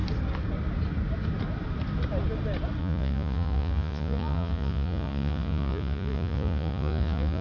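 Outdoor ambience: a steady low rumble with indistinct voices of people nearby.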